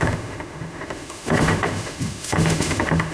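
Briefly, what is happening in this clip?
Leaf-and-ribbon sound objects brushed and struck in irregular clusters of rustles and light taps, about a dozen, with quiet gaps between them.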